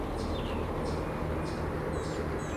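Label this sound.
bird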